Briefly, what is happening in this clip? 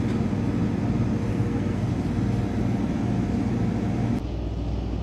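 Steady low hum of shop ambience.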